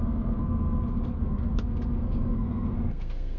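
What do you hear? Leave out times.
Steady engine drone of a coach bus heard from inside the passenger cabin.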